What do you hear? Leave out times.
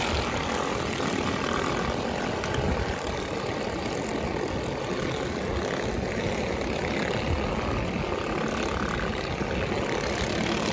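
Several mini bikes riding past in a stream, their small engines making a steady drone mixed with road traffic.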